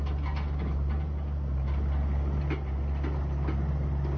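Diesel engine of a Doosan EXC55 mini excavator running steadily with a low drone, with irregular light clicks and knocks from the machine.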